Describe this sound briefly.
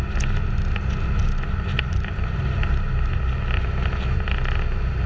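Wind buffeting the microphone of a camera on a bicycle at racing speed: a loud, steady low rumble mixed with tyre and road noise, with many small clicks and rattles.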